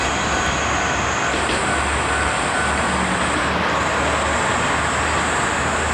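Diesel railcar train running steadily along the line as it pulls away, a continuous low engine and wheel rumble.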